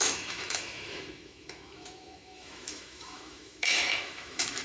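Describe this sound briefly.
Cockle shells clicking and clattering as cockles are prised open by hand and knocked against one another, in scattered sharp clicks.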